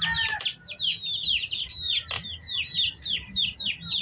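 Chicks peeping in a rapid, unbroken string of high chirps, each sliding downward, several a second. A sharp click cuts through about two seconds in, with a fainter one near the start.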